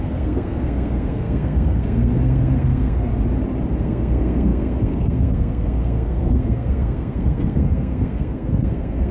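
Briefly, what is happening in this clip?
City avenue traffic: a steady rumble of passing cars and buses.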